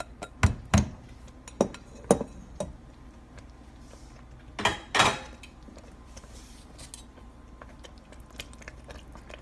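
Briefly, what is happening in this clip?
Cookware clinking and knocking as blackberries are scraped from a glass bowl into a stainless steel pot with a plastic slotted spoon and a glass pot lid is handled. The sharp knocks are scattered.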